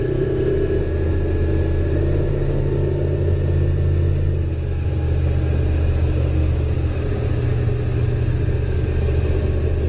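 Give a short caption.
Mariner four-stroke outboard motor running steadily at planing speed on a test run.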